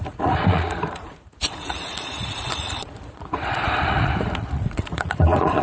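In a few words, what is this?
oxygen canister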